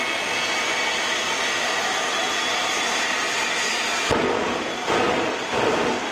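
Truck-mounted turbojet engine running with a loud, steady rush and a faint high whine; a little over halfway in the sound changes abruptly, losing its hiss and turning into an uneven rush that surges a little under twice a second.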